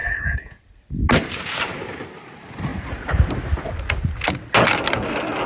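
A hunting rifle shot about a second in, its report echoing on for about a second afterwards. A second loud, sharp bang comes about four and a half seconds in, followed by a few clicks.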